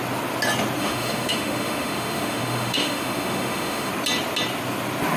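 Steel serving spoon clinking against a ceramic plate about five times while rice is served, over a steady faint hiss.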